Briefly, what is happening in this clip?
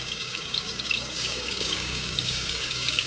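Marinated chicken pieces sizzling and crackling in hot sunflower oil as they are shallow-fried, with more pieces being added by hand: a steady, dense crackling hiss full of small pops.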